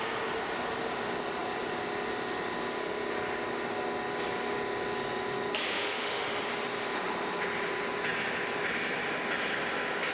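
Daido Machinery plate rolling machine running as it bends a thick steel plate: a steady mechanical hum with a constant whine over a broad hiss, turning harsher and hissier about five and a half seconds in.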